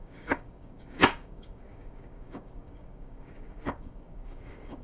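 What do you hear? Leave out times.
A knife cutting through a firm, crumbly red-and-blue bath product on a cutting board.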